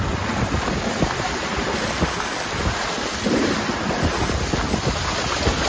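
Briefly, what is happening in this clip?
Pickup truck's snowplow blade pushing and scraping through wet slush, a steady rushing noise as the slush piles up and slides along the blade.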